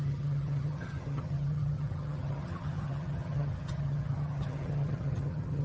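Steady low rumble, shifting in strength, with a few light taps about halfway through from a person exercising on asphalt.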